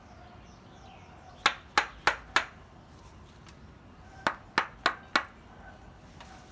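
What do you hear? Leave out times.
Wooden mallet striking a chisel that carves wood out of a bonsai trunk's apex neck.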